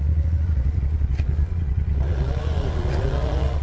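A side-by-side engine idling close by with a deep, steady rumble. From about two seconds in, a Yamaha YXZ1000R's engine revs up and falls back twice during a hill-climb attempt.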